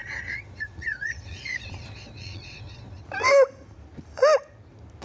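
A woman's high-pitched, squeaky laughter: thin wheezing squeaks at first, then two loud short squeals about three and four seconds in.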